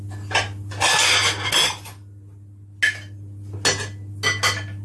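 Kitchenware clattering as plates and utensils are handled and set down on a counter: a dense burst of clatter about a second in, then several separate sharp clinks and knocks. A steady low hum runs underneath.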